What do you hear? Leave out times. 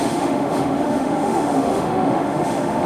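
C151 metro train with Mitsubishi GTO-chopper traction running through a tunnel, heard from inside the car: a steady, loud rumble of wheels and running gear with a constant low hum.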